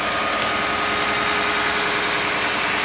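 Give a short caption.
McNeilus MSL side-loading garbage truck running with the diesel engine speeded up and a steady hydraulic whine as the packer cycles, easing off briefly a few times between strokes.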